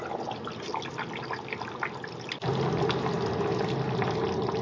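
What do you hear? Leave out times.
Thick tomato stew bubbling in an enamelled cast-iron pot, a steady run of small pops and gurgles.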